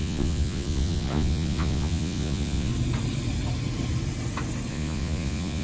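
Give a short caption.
Small steam tank engine hissing steadily as steam escapes around its cylinders, with a few light clicks scattered through.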